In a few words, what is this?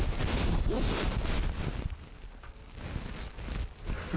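jacket rustle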